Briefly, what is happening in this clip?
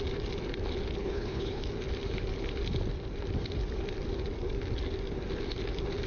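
Gravel bike riding along a forest singletrack: continuous tyre noise over dirt and gravel, with many small clicks and rattles from bumps in the trail and wind on the microphone.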